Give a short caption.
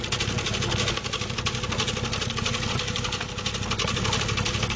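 Electric BOSS TGS 600 tailgate salt spreader running on a slow-moving pickup, its spinner throwing salt that strikes the pavement in a dense, fast crackle, over the steady hum of the truck's engine and the spreader motor.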